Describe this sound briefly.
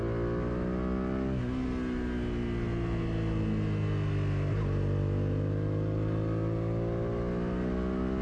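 1999 Suzuki SV650S V-twin with an Akrapovic full exhaust system, ridden hard.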